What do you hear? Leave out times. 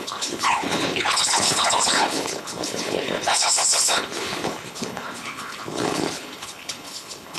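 Three-week-old French bulldog puppies playing and wrestling, making small whimpers and squeaks over a patter of paws and claws on a tiled floor.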